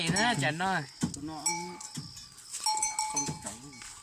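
A cowbell clinks twice, each a short clear ringing tone, about one and a half and three seconds in, with a few light knocks. A voice is heard in the first second.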